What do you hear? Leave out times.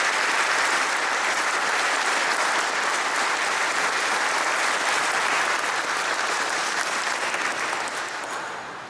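Audience applauding.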